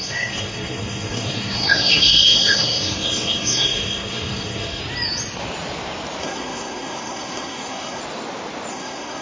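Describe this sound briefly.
Woodland outdoor ambience: a steady faint hiss with scattered small clicks and tiny high blips.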